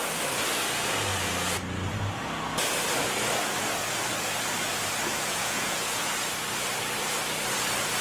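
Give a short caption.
Hot Boss 4000 PSI hot-water pressure washer running steadily, its engine hum under the loud hiss of the high-pressure hot-water jet striking the front of a travel trailer.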